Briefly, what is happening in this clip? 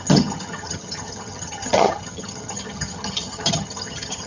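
Kitchen faucet running into a stainless steel sink while a glass coffee carafe and a cup are rinsed and handled, with sharp clinks and knocks.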